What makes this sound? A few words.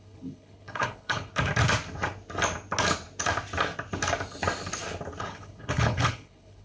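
metal tools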